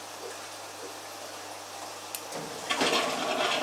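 Water rushing from a pump's outlet pipe into a drain, starting about two and a half seconds in and growing louder. It is the first water pumped from a barrel of RO water, run to waste to flush out the pipe.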